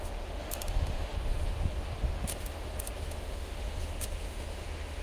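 Open-air ambience: a steady low rumble with a few short, sharp ticks scattered through it.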